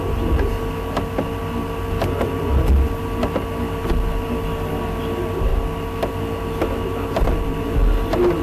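A steady hum with a constant tone and a low rumble, with short sharp clicks at irregular intervals, typical of computer mouse clicks.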